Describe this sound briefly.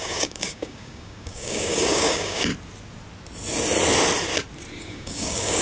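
A knife blade sliding down through kinetic sand, slicing off one slab after another.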